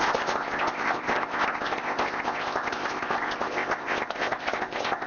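Large audience applauding, breaking out all at once and keeping up steadily.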